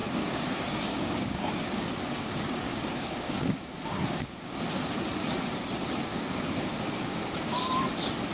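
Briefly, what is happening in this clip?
Steady insect buzzing over quiet outdoor ambience.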